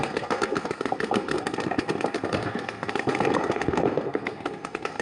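Several paintball markers firing rapid, overlapping streams of shots, many shots a second with almost no let-up.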